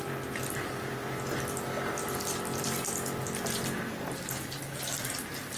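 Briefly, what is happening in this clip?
Fingers mixing rice and spinach on a plate, heard as scattered faint soft ticks over a steady low hum and hiss.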